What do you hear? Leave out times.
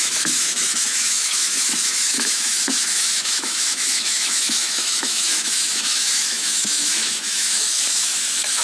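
Hand-held eraser rubbing back and forth across a whiteboard: a steady scrubbing hiss with small taps here and there.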